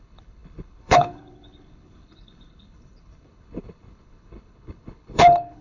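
Two shots from a Brocock Compatto .177 air rifle, about four seconds apart, each a sharp crack followed by a short metallic ring.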